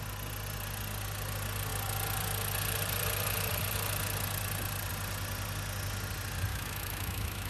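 A 2016 Jeep Compass's four-cylinder engine idling steadily with the hood open. It grows louder about halfway through, then eases off again.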